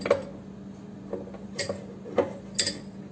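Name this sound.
jar clasp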